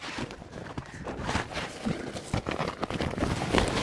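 A fabric drift anchor (sea anchor) rustling and crinkling as it is pulled from its bag and unfolded by hand, with uneven crackles and soft knocks.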